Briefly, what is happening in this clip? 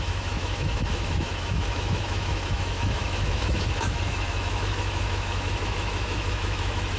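1962 Plymouth 361 V8 idling steadily while the distributor is twisted to adjust the ignition timing and smooth out the idle.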